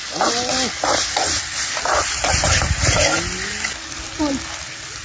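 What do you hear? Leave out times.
Pounded spice paste sizzling in oil in a wok, with a metal ladle clicking and scraping against the pan. A few brief calls sound over it.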